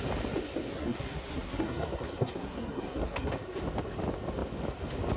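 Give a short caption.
Steam train running, with a steady rumble and wheel clatter heard from an open carriage window.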